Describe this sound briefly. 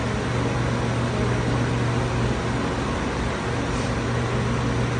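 Steady low machine hum with a haze of noise over it, even throughout, such as a fan or shop machinery running.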